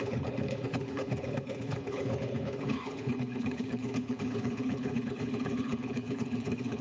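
Tahitian percussion ensemble of to'ere slit drums and pahu drums playing a fast, dense, unbroken rhythm for the dance.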